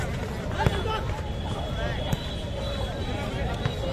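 Crowd of football spectators talking and calling out in a steady babble, with two short sharp knocks, about a second and two seconds in, from the football being kicked.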